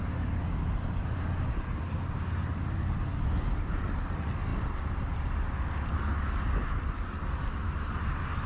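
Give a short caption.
Kayak's motor drive running steadily with a low hum as the kayak cruises.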